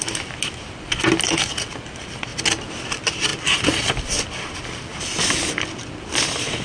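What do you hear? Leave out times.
Paper pages of a handmade junk journal being turned and handled: soft, scattered rustles and crinkles.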